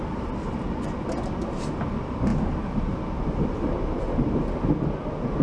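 Steady rumble and rattle of a moving passenger train, heard from inside the carriage.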